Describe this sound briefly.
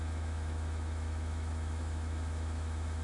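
Klein toy Hoover Alpina cylinder vacuum cleaner's small motor running steadily with a loud hum and whine while the floor nozzle sucks up polystyrene foam balls.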